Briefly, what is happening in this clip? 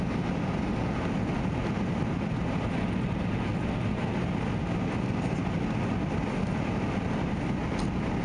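Steady cabin drone of an Airbus A340-600's four Rolls-Royce Trent 500 engines and rushing airflow, heard inside the cabin as the airliner climbs out after take-off.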